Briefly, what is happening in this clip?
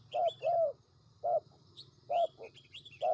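Spotted dove cooing.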